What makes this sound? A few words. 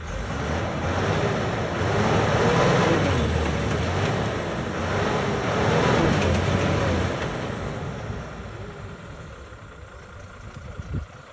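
truck engine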